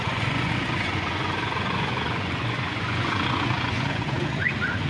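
Street traffic: the engines of auto-rickshaws, vans and a motorcycle idling and running close by in a steady low rumble, with a short rising squeak near the end.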